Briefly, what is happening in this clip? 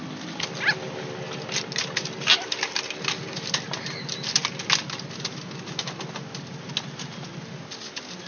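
Scattered clicks and knocks with a few short animal calls over a steady low hum.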